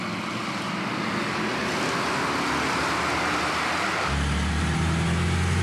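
Ford Crown Victoria Police Interceptor race cars' V8 engines running hard on an oval track. A rushing engine and road noise builds, then about four seconds in a steady low engine drone cuts in.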